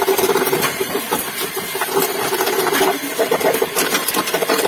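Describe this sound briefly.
A thin metal wire scraping and poking in the burner of a Modena built-in gas hob, making rapid, irregular scratching with small clicks.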